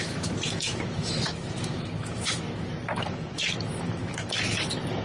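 Paper crackling and rustling in a quick, irregular string of sharp crinkles as a freshly heat-pressed chenille rug is handled and lifted off the butcher paper on a heat press, over a low steady hum.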